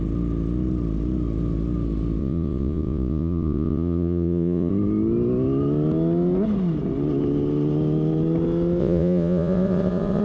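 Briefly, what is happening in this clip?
Sport motorcycle engine idling.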